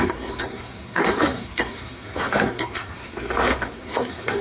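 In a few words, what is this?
stirring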